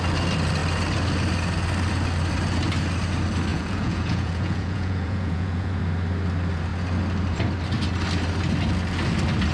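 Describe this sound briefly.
Takeuchi TL250 compact track loader's diesel engine running steadily with a low drone while the loader pushes and grades dirt and rock with its bucket. Short clanks and rattles from the tracks and bucket come now and then.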